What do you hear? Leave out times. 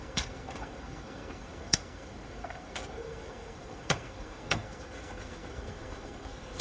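Irregular sharp clicks and taps of small plastic model-kit parts being handled, snipped and trimmed, about a dozen in all.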